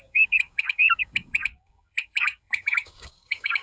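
A quail calling: short, sharp chirping notes in quick groups of two or three, repeated again and again.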